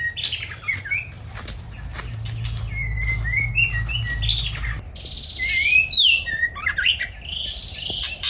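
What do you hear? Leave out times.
Songbirds chirping in short repeated phrases.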